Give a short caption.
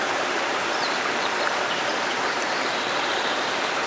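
Shallow rocky stream rushing over boulders and spilling down small cascades, a steady, even water noise.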